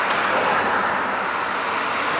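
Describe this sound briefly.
Classic and muscle cars driving past one after another, engines running over tyre noise on the road.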